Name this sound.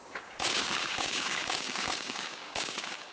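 pistol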